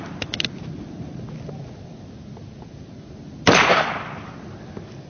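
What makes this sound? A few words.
revolver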